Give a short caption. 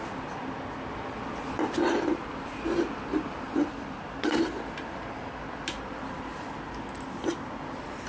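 A USB-C hub's cable and plugs being handled and pushed into a laptop's port on a desk: a few light clicks.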